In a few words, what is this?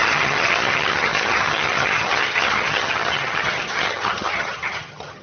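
applause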